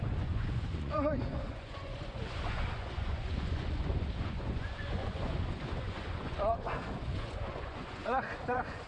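Wind buffeting the microphone and water rushing and splashing under a windsurf board sailing fast across choppy water, a steady, heavy rumble and hiss.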